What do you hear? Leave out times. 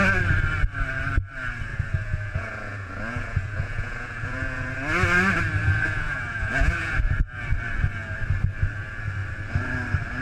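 Motocross bike engine revving up and dropping back over and over as it accelerates and shifts along a rough dirt trail.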